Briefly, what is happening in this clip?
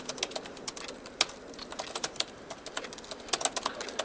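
Typing on a laptop keyboard.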